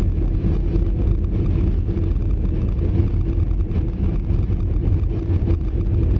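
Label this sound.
diesel locomotive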